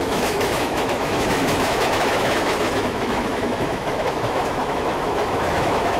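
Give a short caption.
Indian Railways train running on the track with a clickety-clack.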